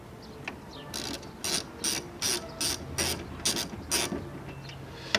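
Hand ratchet with a 10 mm socket clicking in short runs, about two or three strokes a second for some three seconds, as a bolt is worked loose.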